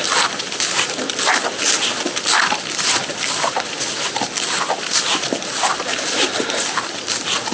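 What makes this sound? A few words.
footsteps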